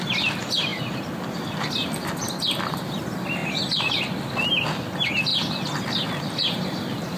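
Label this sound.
puppy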